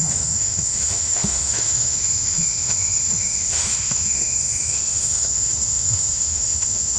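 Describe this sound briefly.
Steady, high-pitched shrill of insects singing in unison, unbroken and even in level, over a faint low rumble.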